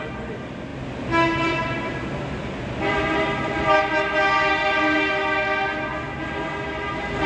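Several car horns sounding together in long held blasts. A short blast comes about a second in, then a long, overlapping chord of horns from about two and a half seconds in whose notes shift as different horns join and drop out.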